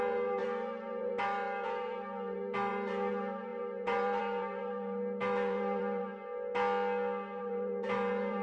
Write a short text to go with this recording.
The two bells of the church, recorded inside the tower. These two bells are mediocre, the bellfounder made only these two ones.